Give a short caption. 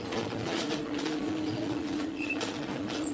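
Shopping cart rolling across a hard store floor, its wheels and wire frame rattling in a run of irregular clicks over a steady low hum.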